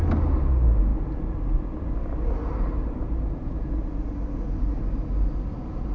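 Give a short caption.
Car driving in town heard from inside the cabin through a dashcam: a steady low engine and road rumble.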